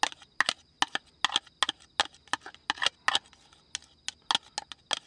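Rapid, irregular sharp clicks and taps, about five a second, of utensils against a dish while a raw beef and abalone yukhoe is shaped.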